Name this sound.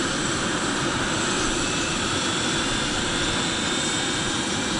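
jet engine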